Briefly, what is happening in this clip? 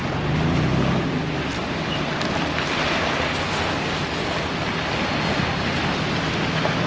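Waves washing on the shore and wind buffeting the microphone.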